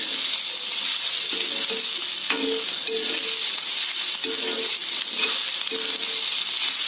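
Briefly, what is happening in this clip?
Sliced onions sizzling in oil in a black kadai, stirred with a metal spatula that scrapes the pan in short repeated strokes, with a few sharp taps. The onions are being fried until golden brown.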